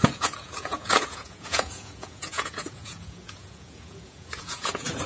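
Cardboard box and packaging of a new knitting-needle set being handled and opened, short scrapes and clicks as the needles are worked out with difficulty, a brief pause, then more rustling near the end.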